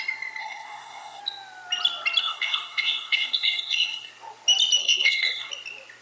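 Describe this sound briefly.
Bald eagles chortling.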